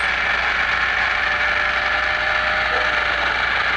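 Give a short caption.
Ducted fan of a home-built VTOL drone running steadily with a high whine and rushing air.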